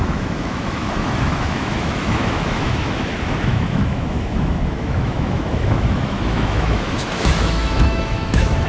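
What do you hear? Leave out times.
Surf breaking and washing around a rock ledge, with wind buffeting the microphone in loud surges.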